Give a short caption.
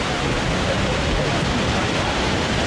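Steady rush of flowing water, with faint voices of people in the background.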